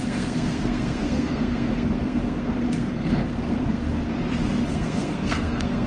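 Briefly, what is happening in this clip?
Steady hum of an overhead projector's cooling fan running, with faint scratches of a pencil tracing on a pine board now and then.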